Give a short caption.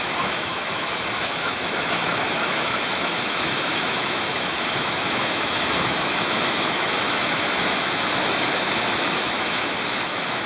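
Steady rush of ocean surf breaking on rocks.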